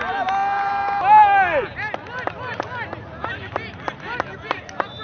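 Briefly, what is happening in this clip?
People shouting during a quidditch match.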